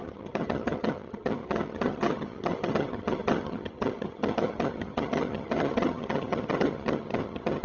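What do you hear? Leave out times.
Aerial fireworks display.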